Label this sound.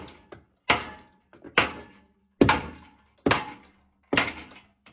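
hammer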